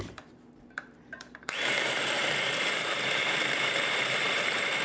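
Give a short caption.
A few light knocks and clicks.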